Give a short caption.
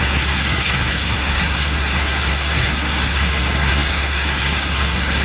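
de Havilland Tiger Moth's four-cylinder Gipsy Major engine heard from inside the open cockpit, running steadily at cruise-climb power with a deep even drone, under a steady rush of slipstream air.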